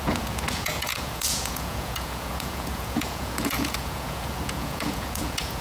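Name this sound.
pops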